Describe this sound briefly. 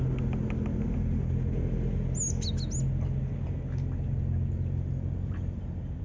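Cinereous tit (gelatik batu) calling.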